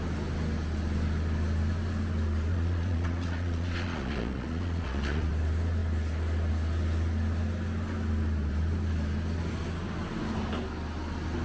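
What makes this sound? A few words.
excavator engine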